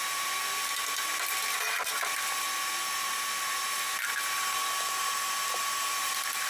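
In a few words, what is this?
hand tools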